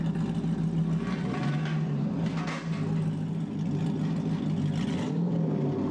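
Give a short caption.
Mazzanti Evantra's V8 engine idling steadily and loudly, with no revs.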